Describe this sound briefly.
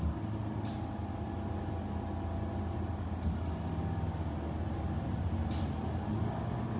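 Cabin noise of a New Flyer Xcelsior XD40 diesel bus under way: the Cummins L9 engine and Allison transmission run steadily under road noise. A few sharp clicks sound through it.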